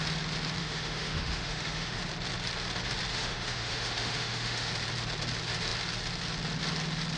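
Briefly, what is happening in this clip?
Heavy rain hammering on a car's windshield and roof, heard from inside the cabin as a loud, steady hiss, with wet-road tyre noise.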